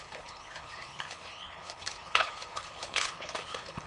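Rattan swords striking shields and armour in a sparring bout: a few sharp knocks, the loudest about halfway through and several more near the end.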